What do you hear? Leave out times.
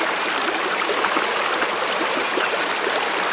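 Shallow forest stream running over rocks: a steady, unchanging rush of flowing water.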